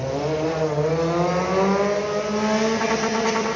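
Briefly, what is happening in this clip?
Off-road racing buggy's engine revving hard as it accelerates.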